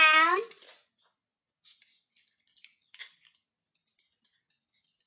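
Small dog's toenails clicking and tapping on a hardwood floor as it gets up and moves about, in light irregular ticks. It opens with a short high-pitched voice, under a second long, that is the loudest sound.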